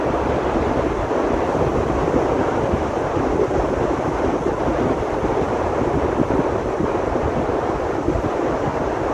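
Steady wind rumbling on the microphone over the even wash of surf.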